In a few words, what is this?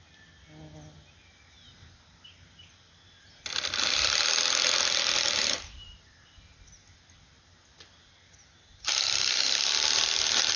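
ratchet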